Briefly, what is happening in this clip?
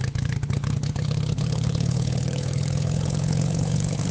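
Loud 400cc motorcycle engine running as the bike is ridden.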